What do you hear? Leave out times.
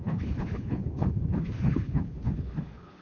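A train hauled by a steam locomotive, heard at speed from a carriage window: a loud rumble of wheels on the rails, with many short clicks.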